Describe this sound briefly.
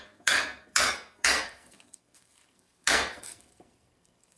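Hammer blows on a TIG-welded aluminium test piece clamped in a bench vise, bending it over to bend-test the weld.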